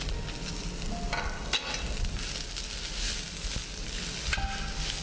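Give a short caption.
Steel ladle stirring and scraping grated coconut, coriander leaves and dried red chillies around an iron kadai while the oil sizzles, with occasional clinks of metal on metal.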